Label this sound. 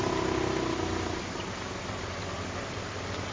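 motorcycle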